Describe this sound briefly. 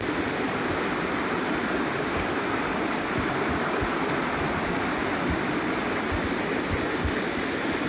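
Shallow rocky stream, its water rushing steadily over and between stones, with occasional short low thumps.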